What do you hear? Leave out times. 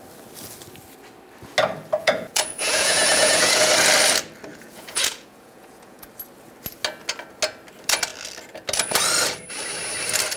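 Cordless impact wrench spinning out the 21 mm caliper bracket bolts on a truck's front brake, in two runs.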